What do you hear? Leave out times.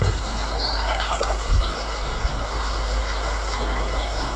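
Outdoor creek-side ambience: a steady hiss of running water, with irregular knocks and rustles close to the microphone, most of them in the first two thirds.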